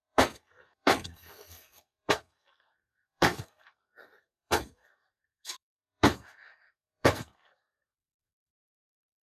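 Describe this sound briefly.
A digging tool chopping into the ground to dig a post hole.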